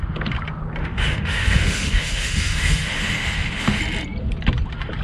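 Fishing reel working against a hooked striped bass with its drag set light: a steady ratcheting whir that starts about a second in and cuts off suddenly near four seconds, with scattered clicks around it.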